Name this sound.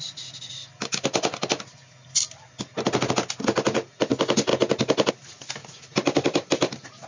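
hand tool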